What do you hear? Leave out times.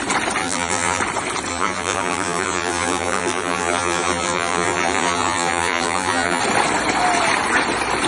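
Koi churning and splashing at the pond surface while being fed.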